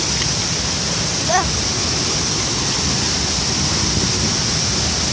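Steady, loud rush of a waterfall.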